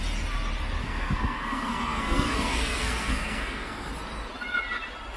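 Street traffic: a car passing by on the road, its tyre and engine noise swelling to a peak midway and then fading, over a steady low rumble. A few brief high chirps near the end.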